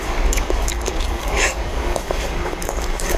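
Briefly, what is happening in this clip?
Close-miked wet mouth sounds of eating a soft jelly sweet on a stick: chewing and sucking, with many small smacks and clicks over a steady low hum.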